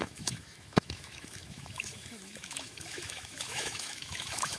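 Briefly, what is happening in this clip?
Small waves lapping at the lake shore, with wind rumbling on the microphone.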